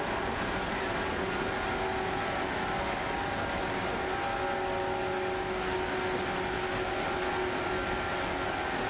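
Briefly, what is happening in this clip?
Running sound of a JR 115 series electric train: a steady whine from the traction motors and gears over the rumble of wheels on rail, at a steady speed.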